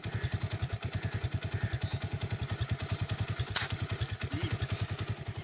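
Engine running steadily with a low, even chugging of about twelve beats a second. A single sharp snap a little under four seconds in.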